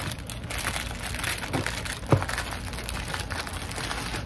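Plastic packaging crinkling and rustling as a diamond painting kit's bags and rolled canvas are pushed back into its cardboard box, with one sharp knock a little over two seconds in.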